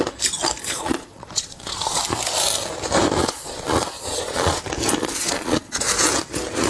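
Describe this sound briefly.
Close-miked chewing of crushed frozen ice.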